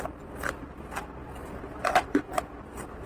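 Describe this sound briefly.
Close-miked crunching and chewing of hard, brittle chunks, a fast run of sharp cracking bites.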